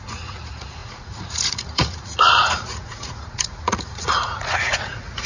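Hands working the plastic wiring-harness connectors on a car's engine control module: light clicks, rattling and scraping, with one sharp click about one and a half seconds in.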